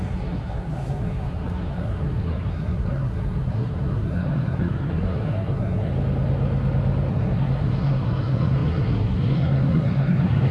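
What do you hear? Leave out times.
Diesel freight locomotives working under load, a steady low engine drone that grows gradually louder as the train approaches.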